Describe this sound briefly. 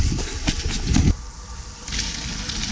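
Mountain bikes rolling over a dirt pump track, heard from a camera on a following rider: a low rumble of tyres and wind on the microphone, with sharp rattling knocks from the bike.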